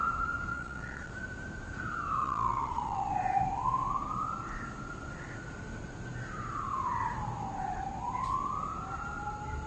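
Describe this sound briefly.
Emergency vehicle siren wailing.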